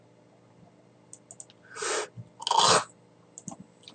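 A man's short breath noises: a soft one about two seconds in, then a louder, sharper one just under a second later, over faint room hum.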